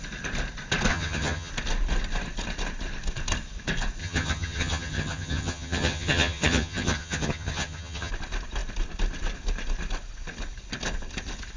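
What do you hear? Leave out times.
Summer toboggan sled running fast down a stainless-steel trough: a continuous rumble and hiss with a steady high whine and frequent knocks and rattles.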